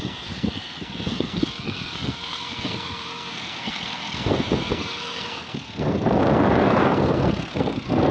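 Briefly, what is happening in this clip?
Tümosan tractor's diesel engine running as it pulls a stone picker across a stony field.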